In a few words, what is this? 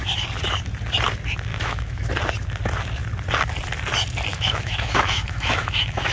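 footsteps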